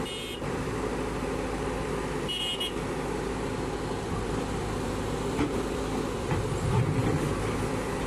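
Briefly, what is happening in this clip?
Bobcat B900 backhoe loader's diesel engine running steadily.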